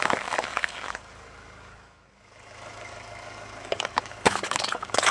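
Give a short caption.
A car tyre rolling over and crushing objects on concrete in a string of short takes, starting with bell peppers: bursts of sharp cracking and crunching over a car engine idling.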